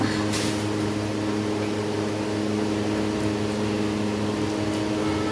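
Steady low machine hum with a faint click about half a second in.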